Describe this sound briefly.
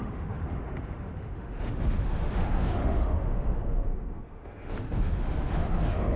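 Slowed-down gunfire.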